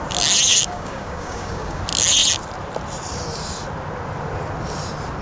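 Two short hissing swishes of a fly line moving through the air as the fly rod is cast, about a second and a half apart.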